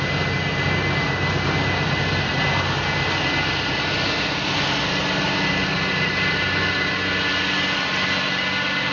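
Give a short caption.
Tractor engine running steadily under load while pulling a potato planter, with a constant high whine over the engine's drone.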